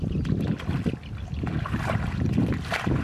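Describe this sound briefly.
Wind buffeting the microphone in irregular gusts.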